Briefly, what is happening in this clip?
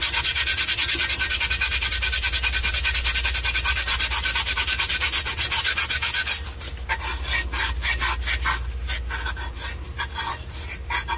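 Fast, repeated rubbing on a glitter-coated tumbler.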